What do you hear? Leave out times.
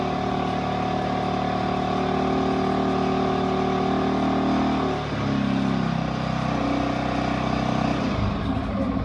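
2015 CFMOTO CForce 500 ATV's single-cylinder engine being warmed up: revved in a couple of quick blips.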